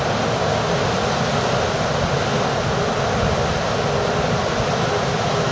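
Hurricane-force wind and heavy storm surf: a steady rush of wind on the microphone mixed with waves breaking on a rock jetty.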